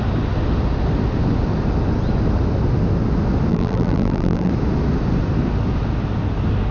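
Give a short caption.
Car driving along a winding road.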